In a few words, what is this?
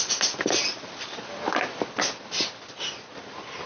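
bird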